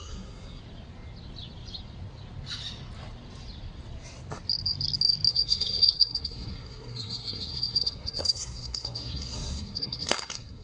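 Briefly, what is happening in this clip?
Outdoor ambience of birds chirping and an insect buzzing in high spells that come and go, over a low steady rumble.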